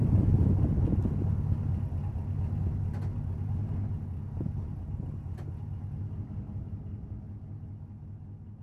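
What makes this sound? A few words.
car engine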